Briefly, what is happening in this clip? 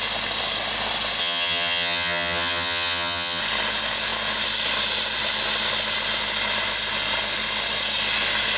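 Dry-ice (CO2) blasting gun spraying a steady hiss of compressed air and dry ice against a metal cylinder, cleaning its surface. A faint low hum runs underneath.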